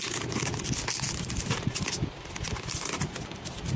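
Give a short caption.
Photocards in clear plastic sleeves being handled and sorted: irregular crinkling of the plastic and light clicks as cards slide and tap against one another.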